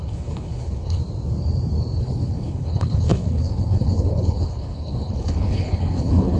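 Walking on a woodland hiking trail: a steady low rumble on the microphone, a few light clicks of steps and handling, and a faint high insect chirring now and then.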